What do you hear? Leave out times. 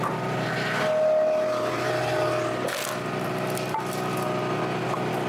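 Engine of a Wolfe Ridge 35 HO log splitter running steadily while it splits ash rounds.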